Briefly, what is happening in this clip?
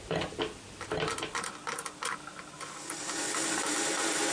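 Light clicks and taps of a silver ring blank being pressed and worked around the die of a hand ring bending tool.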